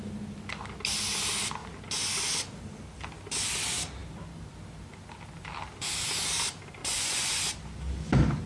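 Hand trigger spray bottle misting hair: five separate hissing sprays of about half a second each. A single sharp knock near the end.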